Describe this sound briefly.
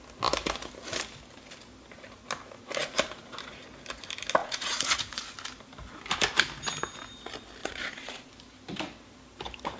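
Foil and plastic wrappers of trading-card packs being torn open and crinkled by hand: a long run of irregular sharp crackles and rustles.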